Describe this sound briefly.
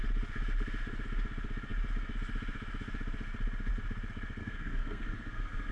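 Single-cylinder dirt bike engine running under way over a rough lane.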